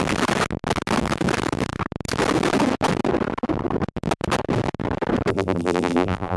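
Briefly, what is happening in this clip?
Loud, churning rush of water around a camera microphone going down a natural rock water slide and under the surface, cut by many brief dropouts.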